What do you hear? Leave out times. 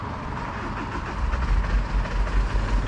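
Outdoor street ambience of road traffic and wind.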